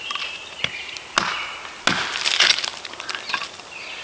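Kodiak large knife contact-splitting kindling against a log: two sharp chops about two-thirds of a second apart, the second followed by a brief crackle as the wood splits.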